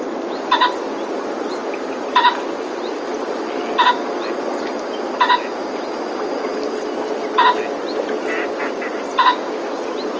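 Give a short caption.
Common pheasant calling.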